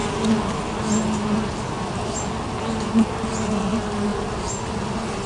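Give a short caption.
Honeybee colony in an opened hive, a steady low hum of many bees with its main pitch around 200 Hz.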